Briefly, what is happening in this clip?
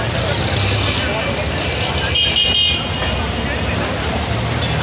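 Diesel engines of abra water taxis running, a steady low drone.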